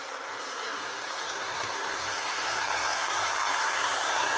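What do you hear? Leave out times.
Model railway locomotive running past.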